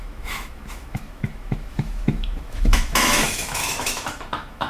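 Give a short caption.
A man's stifled, breathy laughter: a run of short quick pulses.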